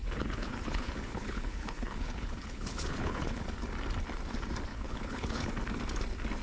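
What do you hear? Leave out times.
Mountain bike descending rough dirt singletrack at speed: wind rushing over the GoPro's microphone and tyres rumbling over dirt and rocks, with frequent clatter from the bike over bumps.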